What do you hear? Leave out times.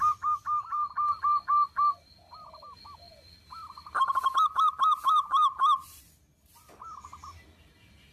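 Local zebra dove (perkutut) singing.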